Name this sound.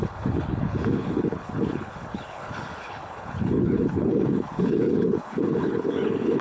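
wind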